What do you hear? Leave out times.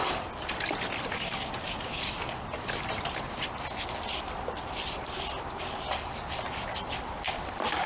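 Stiff brush scrubbing the underside of a wet horse's hoof in runs of short, quick strokes with pauses between, cleaning mud out of the sole and around the frog.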